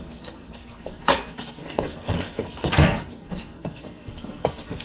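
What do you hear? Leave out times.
Two puppies play-wrestling on a laminate floor: scattered clicks and knocks of claws and bodies on the floor, with short puppy whimpers.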